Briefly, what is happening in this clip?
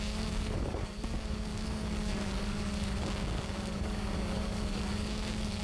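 An engine running at a steady speed, its pitch holding level, over a heavy low rumble like wind on the microphone.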